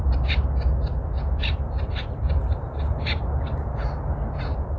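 Chukar partridge calling: a quick run of short, sharp chuk notes, several a second, spacing out in the second half.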